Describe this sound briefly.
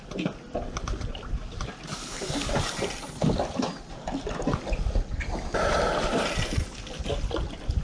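Water sloshing and lapping around a kayak, with scattered knocks and clicks from handling a spinning rod and reel, and a few brief bursts of splashing.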